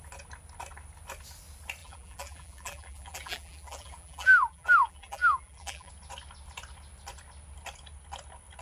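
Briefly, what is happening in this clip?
A dog lapping milk from a steel bowl.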